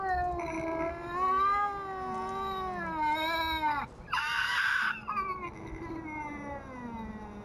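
A cat's long, wavering yowls with a louder, harsher cry about four and a half seconds in, then a drawn-out yowl falling in pitch. It is a feral cat's territorial warning, given face to face at an intruding cat.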